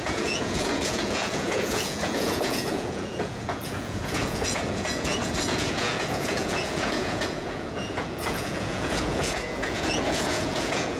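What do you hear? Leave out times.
Loaded freight flatcars rolling past: steel wheels running over the rails with a steady rumble and a rapid, irregular clickety-clack, with a few brief faint wheel squeals.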